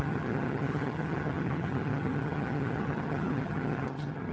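Steady mechanical drone of commercial kitchen ventilation, with a faint click about four seconds in.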